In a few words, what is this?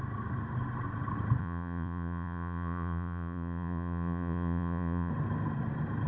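motorcycle engine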